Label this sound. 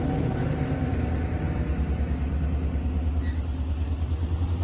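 diesel locomotive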